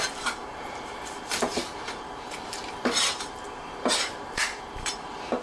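A cleaver cutting and scraping on a wooden cutting board as fat is trimmed from pork spare ribs: a few short, separate scrapes and knocks, with one sharp knock of the blade on the board about four and a half seconds in.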